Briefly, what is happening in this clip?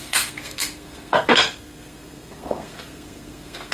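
Festool TI 15 cordless drill boring into a timber post with an auger bit: three long runs of motor whine that bends up and down in pitch under load, and many short trigger bursts in between.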